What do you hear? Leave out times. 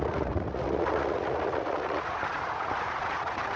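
Wind and road noise from a car being driven: a steady noisy rush that rises and falls in level.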